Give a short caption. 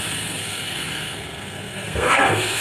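Tea water with ginger and spices boiling in a steel saucepan on a gas burner: a steady hissing bubble.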